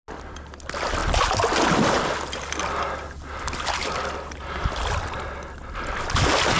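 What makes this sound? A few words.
water splashing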